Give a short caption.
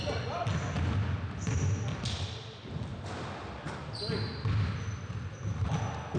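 A basketball bouncing and being dribbled on a hardwood gym floor, with irregular knocks that echo in the large hall. Short high squeaks, like shoe soles on the court, come in among them.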